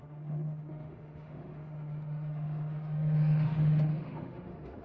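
Aixam Mega Multitruck van's small Kubota diesel engine with CVT drive, heard from inside the cab, running at a steady hum that gets louder about three seconds in as the van pulls along, with a rush of wet-road noise over it.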